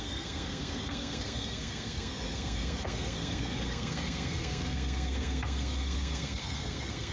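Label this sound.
traffic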